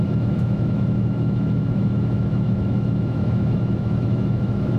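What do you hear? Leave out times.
Cabin noise of a Boeing 777-200 climbing after takeoff: a steady, heavy drone of the engines and rushing air, strongest in the low range, with a thin steady whine above it.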